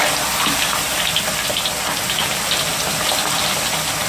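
Thin potato slices deep-frying in hot oil in a wok: a steady sizzle with scattered small crackles and pops as they are turned with a spatula.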